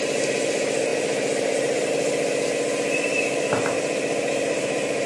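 A steady mechanical hum, as from a small electric motor running continuously, with one faint click near the end.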